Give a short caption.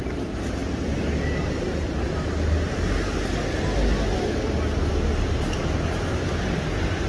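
Steady city-street ambience: traffic and buses with a deep low rumble, mixed with the murmur of passing pedestrians.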